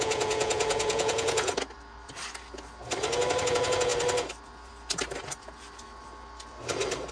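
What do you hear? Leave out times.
Singer sewing machine stitching in three runs.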